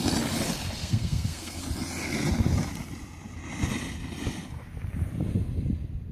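Wind buffeting the microphone while moving downhill on a ski slope, with the hiss of edges scraping across packed snow swelling up a few times.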